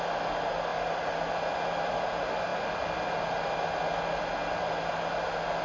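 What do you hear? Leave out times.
REGENI BK200S hot-air rework station blowing hot air steadily through its nozzle onto a chip on an iPhone 6 logic board during its heating cycle: an even, unbroken whir with a faint steady hum.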